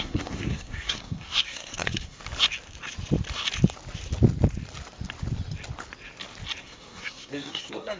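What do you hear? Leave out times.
Footsteps on grass and gravel with handheld-camera bumps and handling noise, irregular thumps throughout, along with brief indistinct voices.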